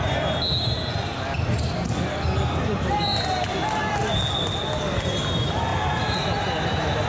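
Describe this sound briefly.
Echoing gym ambience during a volleyball match: a steady babble of voices and shouts, balls being struck and bouncing, and short high squeaks of sneakers on the hardwood floor.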